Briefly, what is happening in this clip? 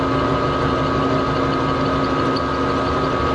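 Gearhead milling machine running in third speed (345 RPM): a steady gear whine over a motor hum while a chamfer tool cuts into a hole in an aluminium plate.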